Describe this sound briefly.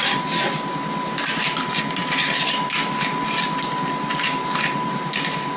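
Heavy kitchen knife splitting a lobster lengthwise on a wooden chopping board: irregular crunching and cracking clicks as the blade forces through the shell.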